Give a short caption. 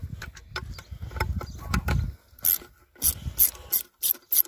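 Ratchet wrench loosening a bolt on a Ford 3000 tractor's water pump.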